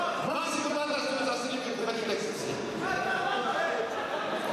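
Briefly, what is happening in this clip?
Several voices shouting and talking over each other in a large, echoing sports hall.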